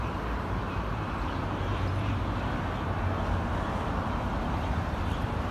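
Steady low rumble of road traffic, with a constant low hum.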